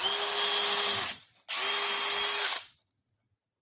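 Cordless drill with a small bit boring holes through a thin wooden panel: two runs of about a second each with a short pause between, the motor holding a steady pitch, then it stops.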